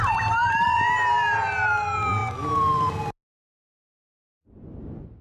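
Sirens on police escort motorcycles give a few quick yelps, then wind down in long falling tones over the motorcycles' engines; everything cuts off suddenly about three seconds in. A faint soft whoosh follows near the end.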